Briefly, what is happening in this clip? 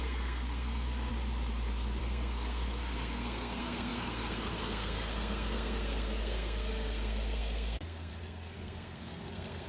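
Truck engines running amid road traffic.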